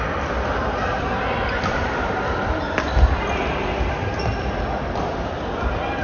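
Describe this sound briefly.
Badminton rally.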